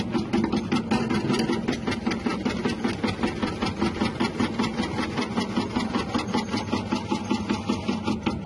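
Electric tuber-chip slicing machine with a small 180-watt motor running steadily, with a regular beat about five times a second.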